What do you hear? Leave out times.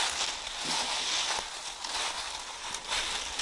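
Footsteps crunching and shuffling through dry fallen leaves, with twigs and brush crackling as they are pushed past.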